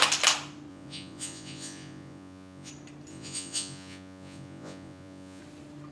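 Small metal slotted lab masses clinking together as they are handled and put on a spring's mass hanger: a quick cluster of loud clinks at the start, then a few lighter clicks, over a steady low room hum.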